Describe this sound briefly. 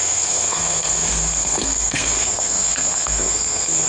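Insects trilling in one steady high tone.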